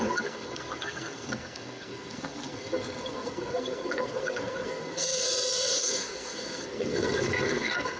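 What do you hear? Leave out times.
Scuba diver breathing through a regulator, heard underwater.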